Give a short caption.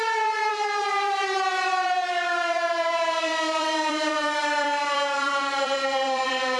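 Outdoor tornado warning siren with a rotating horn, sounding a steady wail at one pitch.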